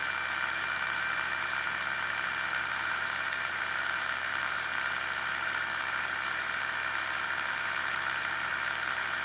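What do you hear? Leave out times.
Quad City Challenger II ultralight's pusher engine running steadily in flight, with steady wind rush over the wing-mounted microphone.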